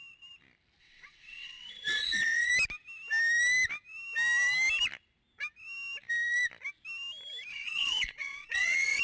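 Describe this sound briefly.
Bald eaglets calling.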